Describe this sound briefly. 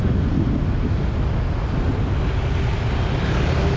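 Road traffic on a highway: a steady low rumble of engine and road noise from moving vehicles.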